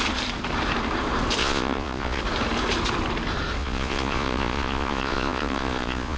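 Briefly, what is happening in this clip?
Wind rushing over the microphone as a mountain bike rolls down a dirt trail, with frequent clicks and rattles from the bike over bumps.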